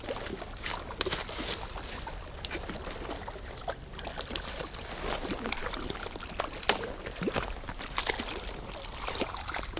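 Shallow creek water running, with irregular short splashes from a small brown trout thrashing at the surface on the line as it is played in.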